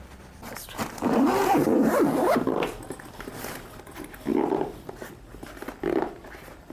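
Zip of a packed hard-shell wheeled suitcase being pulled shut around the full case: one long pull, then two short tugs.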